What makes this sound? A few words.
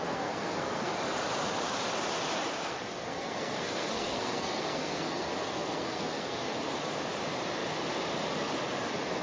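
surf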